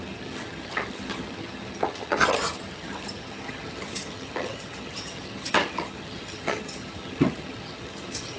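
Irregular light clicks and metallic ticks from a small screwdriver and carburetor parts handled over a bench, as the little screw that holds the metering-lever pin down is fitted into a weed eater's diaphragm carburetor. The sharpest click comes about five and a half seconds in.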